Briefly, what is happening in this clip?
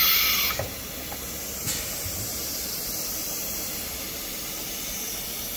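CNC router's automatic-tool-change spindle releasing and taking an 8mm tool holder: a click.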